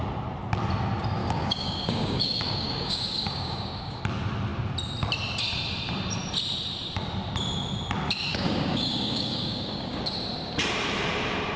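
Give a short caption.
Basketball dribbled on a hard indoor court, repeated sharp bounces, with short high sneaker squeaks as the players cut and shuffle.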